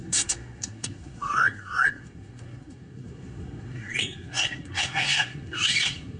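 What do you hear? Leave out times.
Indian ringneck parakeet whistling: two short rising whistles.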